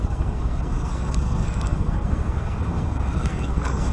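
Wind rumbling steadily on an action camera's microphone, with a few faint clicks.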